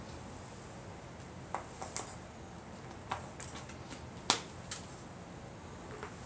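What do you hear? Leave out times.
A few light clicks and knocks as a tobacco tin is handled and set down on a concrete ledge.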